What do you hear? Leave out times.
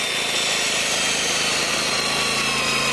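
1800 W dry core drill boring into the ground with a diamond core bit: its motor runs at a steady high whine, sagging slightly in pitch under load, over dense grinding noise. The DeWalt DXGNI35 3.5 kW inverter generator that powers it runs beneath, carrying the drill's load.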